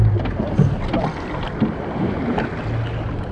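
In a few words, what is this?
wind and water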